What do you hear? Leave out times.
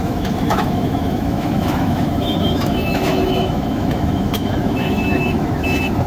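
Steady loud din of a busy roadside food stall and street, with scattered sharp clinks of steel plates, ladles and spatulas on the iron dosa griddle and short high tones now and then.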